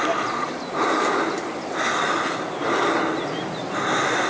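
Hard, rhythmic breathing of a hiker climbing a steep trail, about one breath a second.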